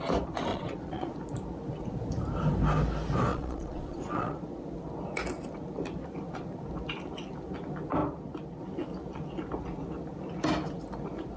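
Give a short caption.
A person eating with a spoon from a wooden bowl.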